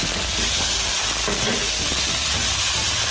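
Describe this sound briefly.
Soybean sprouts sizzling in hot oil in a wok over a high flame as they are stir-fried with a spatula: a steady frying sizzle with a low rumble underneath.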